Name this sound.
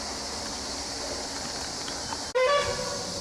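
vehicle horn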